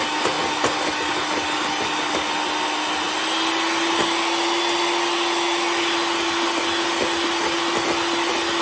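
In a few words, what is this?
hand mixer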